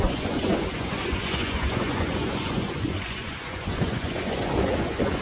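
Wind buffeting the microphone in irregular low gusts, over a steady rush of water.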